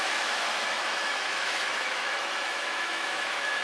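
Steady mechanical noise with a faint, unchanging high whine as a tram is moved along the rails of a low-loader trailer.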